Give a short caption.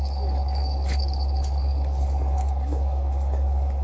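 A steady insect chorus, with a steady low rumble underneath and a few faint clicks.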